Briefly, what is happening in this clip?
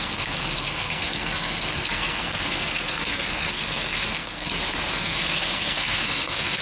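Whole fish frying in hot oil in a stainless steel wok.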